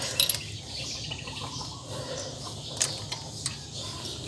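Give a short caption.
A few light clicks and taps from hands handling parts on a diesel engine's injection pump linkage, over a low steady background hum.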